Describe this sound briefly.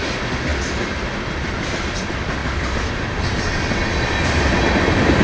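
Freight train of covered hopper cars rolling past, with continuous rolling noise.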